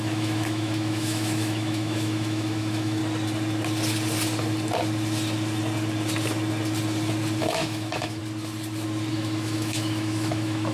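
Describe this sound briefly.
Steady low motor hum of a kitchen appliance, with scattered light clicks and knocks from handling the raw chicken and kitchen scissors.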